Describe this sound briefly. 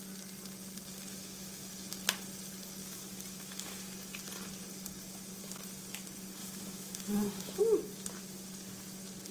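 Marinated beef sizzling steadily on an electric tabletop grill, over a constant low hum.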